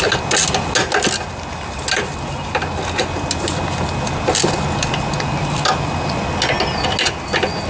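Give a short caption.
Socket ratchet clicking as the carburetor mounting bolts on a Briggs and Stratton mower engine are tightened.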